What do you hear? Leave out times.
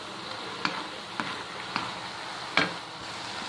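Pot of chopped mustard greens (sarson ka saag) sizzling over a high gas flame as its water cooks off, with a wooden spoon knocking against the metal pot at irregular intervals as it is stirred.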